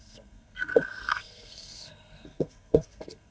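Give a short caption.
Marker pen drawing straight lines on a board: short scratchy strokes with brief squeaks, and several sharp taps as the tip touches down and lifts off.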